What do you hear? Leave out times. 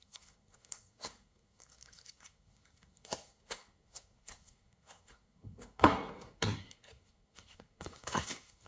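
Slime being squeezed, stretched and peeled off plastic moulds by hand.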